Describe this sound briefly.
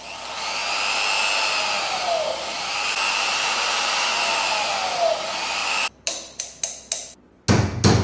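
Two sharp snaps of an automatic centre punch.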